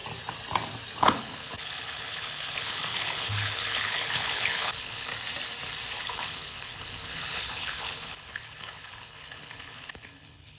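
Oil sizzling steadily as marinated pieces deep-fry in a wok, the hiss swelling in the middle and fading near the end. Two sharp clicks about a half and one seconds in stand out above it.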